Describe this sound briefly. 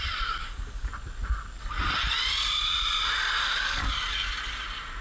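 Electric motors and drivetrains of radio-controlled trucks whining, rising and falling in pitch as they speed up and slow down.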